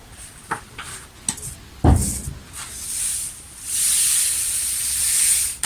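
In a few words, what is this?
pouring salt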